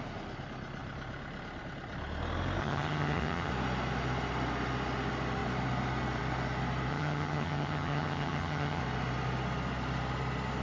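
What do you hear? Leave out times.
Kubota M6040SU tractor's four-cylinder diesel engine running under load as it works through flooded paddy mud, its note rising and falling several times.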